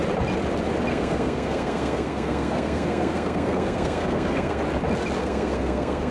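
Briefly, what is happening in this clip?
Steady wind noise on the microphone.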